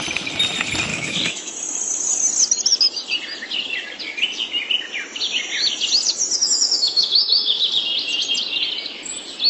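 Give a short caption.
Many small birds chirping and whistling in a busy chorus of short high calls.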